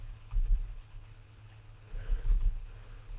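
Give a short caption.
Typing on a computer keyboard: irregular runs of keystrokes, each click carrying a dull low thump.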